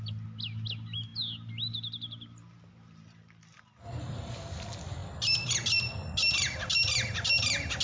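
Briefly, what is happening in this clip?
Grey francolin calling.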